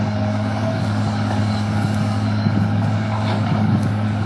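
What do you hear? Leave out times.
Distant diesel excavators and trucks working.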